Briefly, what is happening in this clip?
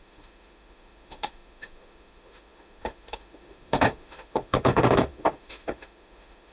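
Wood knocking and clattering against wood as the plate's bowl is handled and fitted onto its pedestal base.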